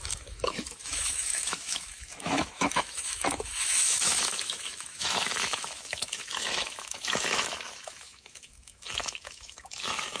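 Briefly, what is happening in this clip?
Gloved hands digging and scooping wet mud and cracked clay out of a burrow, with irregular squelching, crunching and dripping.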